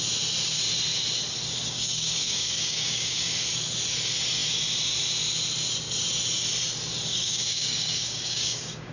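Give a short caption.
Gravity-feed airbrush spraying solvent-based paint.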